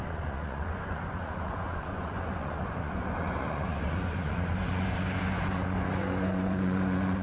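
Motor vehicle traffic: road noise with a low engine hum that grows louder over the second half.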